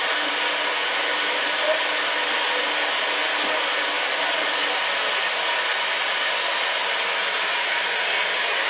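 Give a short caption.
Hoover front-loading washing machine running on a 30 °C wash: a steady, even whirring hiss that holds at one level throughout.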